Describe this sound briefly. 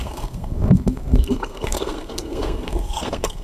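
Close-miked chewing and crunching of a mouthful of humidifier freezer frost. Crisp, dense crunches run throughout.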